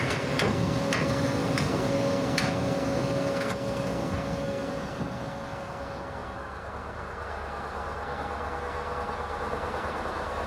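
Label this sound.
truck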